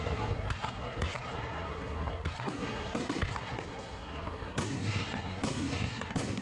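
Fireworks display: aerial shells bursting in a rapid run of sharp bangs, more than one a second, over a steady background noise.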